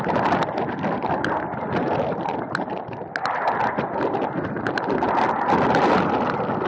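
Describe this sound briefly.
Gusty storm wind buffeting the camera microphone, with raindrops spattering on the camera as sharp ticks.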